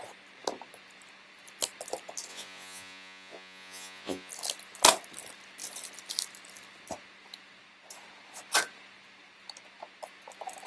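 Cellophane shrink wrap crinkling and crackling as it is torn off a sealed box of trading cards, in irregular sharp crackles and taps, the loudest about four and a half seconds in. Near the end the cardboard box is opened.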